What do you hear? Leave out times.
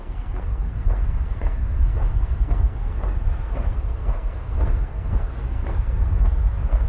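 Steady footsteps on a paved street.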